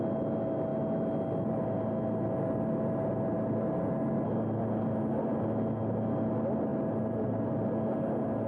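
Helicopter noise heard inside the cabin in flight: a steady, loud drone of engine and rotor with a few constant tones held over it.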